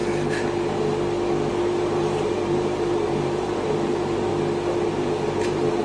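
A steady hum with one fixed mid-pitched tone over a low drone, from a running appliance.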